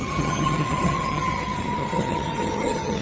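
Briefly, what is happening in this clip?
A train running along the station track with its wheels squealing on the rails.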